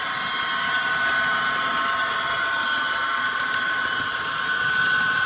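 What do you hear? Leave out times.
HO-scale model locomotive running along the track.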